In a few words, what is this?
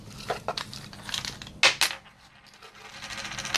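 wooden discs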